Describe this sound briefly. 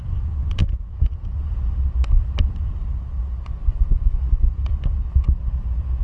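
Wind rushing over a pole-mounted camera's microphone in tandem paraglider flight: a loud, steady low rumble broken by frequent sharp crackles as the airflow buffets the mic.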